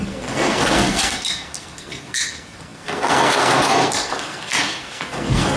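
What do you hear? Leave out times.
Sticky 4-inch window-wrap flashing tape being unrolled, cut into strips and handled.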